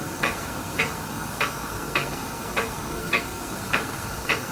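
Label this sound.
ticking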